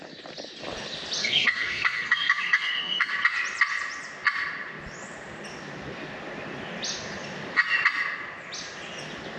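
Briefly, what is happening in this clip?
Turkey calling on a friction call worked with a wooden striker.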